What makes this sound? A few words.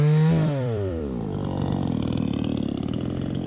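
chainsaw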